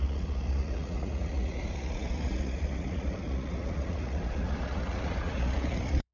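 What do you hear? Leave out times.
Street sound in deep snow.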